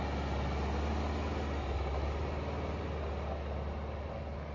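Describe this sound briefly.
Oshkosh M1070 heavy tractor's Detroit Diesel 8V-92 two-stroke V8 diesel running as the truck pulls away and drives off across gravel. The engine fades with distance.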